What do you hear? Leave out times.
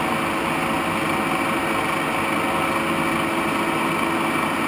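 Standard Modern 1333 gear-head lathe running at high spindle speed, the headstock gears giving a steady whine.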